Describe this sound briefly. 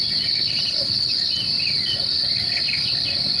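Crickets chirring: a faint, steady high-pitched insect chorus, with short scattered chirps over it.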